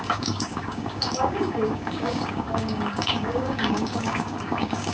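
Battered fish deep-frying in a pan of hot oil: a steady sizzle with scattered pops and crackles.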